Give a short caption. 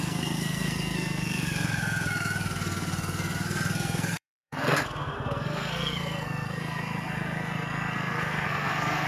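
Motorcycle engine running steadily at low speed.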